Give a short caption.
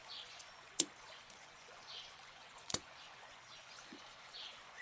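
Small plastic building bricks being handled and pressed together.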